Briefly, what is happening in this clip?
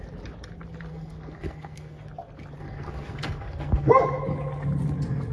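A litter of five-week-old Labrador puppies eating dry kibble together from one bowl: many small crunching clicks.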